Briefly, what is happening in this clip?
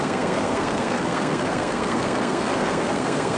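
Yamaha DT200's single-cylinder two-stroke engine running steadily as the motorcycle cruises along the road, mixed with wind rushing over the microphone.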